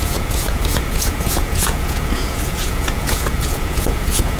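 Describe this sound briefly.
A deck of tarot cards shuffled by hand.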